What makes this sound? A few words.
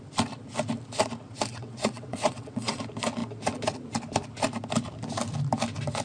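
slime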